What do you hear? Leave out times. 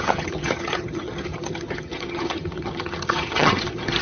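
Plastic padded mailer being opened and handled: crinkling and rustling of the plastic packaging.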